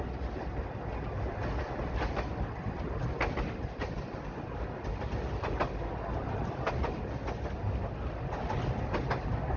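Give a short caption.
Narrow-gauge passenger carriage running along the track, heard from the open car: a steady rumble with irregular clacks of the wheels over the rail joints.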